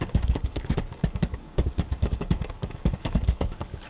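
Typing on a computer keyboard: a quick, irregular run of key clicks with low thumps as the keys bottom out.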